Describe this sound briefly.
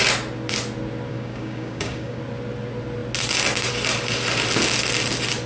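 Stick (arc) welding overhead on a steel beam and post. A few short sputters come as the electrode is struck.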